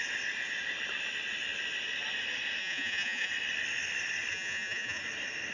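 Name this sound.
insects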